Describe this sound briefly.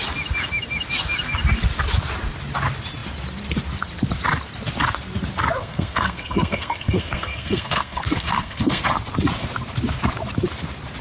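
Hoofbeats of a ridden horse moving around a sand arena: a steady run of dull thuds on the soft footing.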